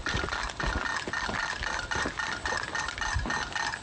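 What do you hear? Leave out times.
Wind-spun pinwheel (kincir) at a mountain hut, turning and clacking in a rapid, even rattle.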